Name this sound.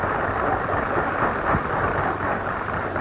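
applause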